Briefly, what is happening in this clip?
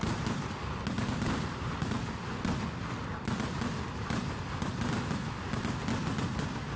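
Kerala festival fireworks (vedikkettu): a dense, continuous rapid-fire crackle of firecracker bursts.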